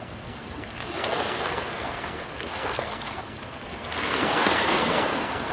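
Ocean waves rushing in, surging twice, the second surge stronger about three and a half seconds in, then easing off.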